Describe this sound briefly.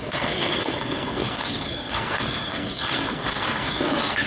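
Insect chirping in short, high-pitched pulses repeated over and over, with a few sharp clicks and knocks.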